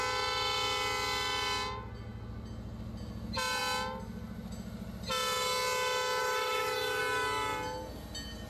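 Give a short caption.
An SD40-2 diesel locomotive's 16-cylinder two-stroke EMD engine rumbles steadily as it approaches.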